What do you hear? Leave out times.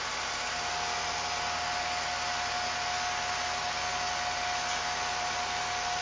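Film projector running while home movies play: a steady motor whir and hiss.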